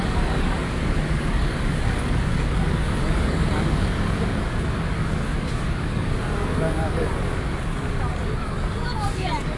New Taipei City, Taiwan - SoundWalk
Yonghe District, New Taipei City, Taiwan, 7 December, 17:05